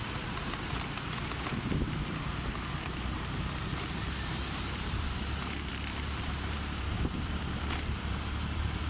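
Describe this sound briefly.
Motorcycle riding at speed: wind buffeting the microphone over the engine's steady hum and the tyres' road noise.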